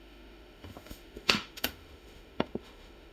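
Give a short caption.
A steady low hum, broken by a few sharp clicks and knocks.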